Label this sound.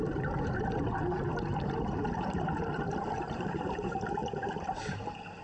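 scuba bubbles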